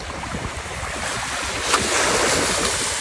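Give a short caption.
Shallow sea water washing over wet beach sand, swelling and fading several times, with a hand swishing and splashing through the wet sand and water.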